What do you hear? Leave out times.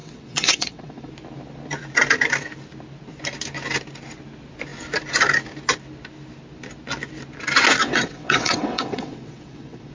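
Cardboard booster box and the plastic bags of HeroClix figures being opened and handled: intermittent rustling, crinkling and small clicks.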